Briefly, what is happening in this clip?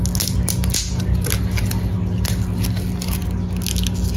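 Cellophane shrink-wrap being torn and peeled off a deck of game cards by hand: scattered crackles and tearing.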